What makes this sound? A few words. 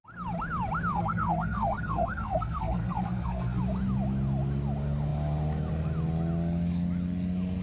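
rally car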